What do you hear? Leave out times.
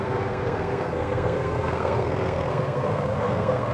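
Helicopter hovering with its rotor and engine running steadily.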